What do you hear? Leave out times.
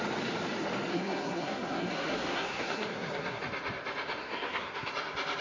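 Narrow-gauge train running along the track.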